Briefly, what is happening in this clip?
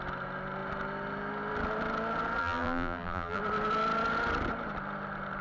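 Yamaha R6 sport bike's inline-four engine through an aftermarket Viper exhaust, accelerating in repeated rising sweeps, each cut off by a gear change, with steadier cruising stretches between. A few sharp cracks stand out now and then.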